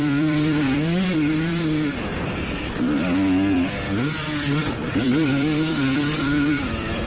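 Single-cylinder two-stroke engine of a 2020 Husqvarna TC 250 motocross bike being ridden, its note rising and falling as the throttle opens and shuts, with short lulls about one and a half and three and a half seconds in.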